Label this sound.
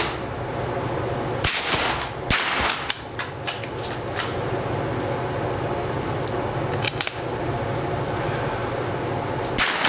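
rifle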